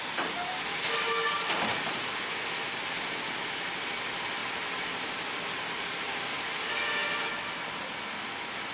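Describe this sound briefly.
Spiral paper core making machine running: a steady mechanical din with a high whine.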